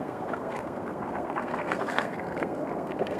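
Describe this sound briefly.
Choppy seawater lapping and slapping against a fishing kayak's hull: a steady wash of water with frequent small, sharp splashes and a few louder slaps.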